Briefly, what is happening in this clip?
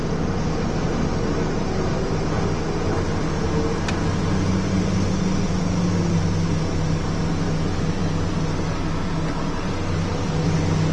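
Twin Garrett TPE331 turboprop engines of a Merlin IIIB, fitted with five-blade MT propellers, running steadily on the ground as heard inside the cockpit: a constant drone with a propeller hum.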